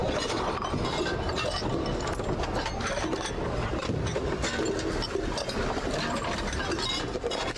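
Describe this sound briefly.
Ceramic dishes and glassware clinking and knocking as hands rummage through a heap of secondhand crockery, over a steady loud low rumble.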